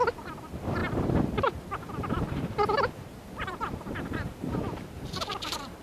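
Duck quacking: a series of about seven short, nasal calls at irregular intervals, the last one near the end the brightest.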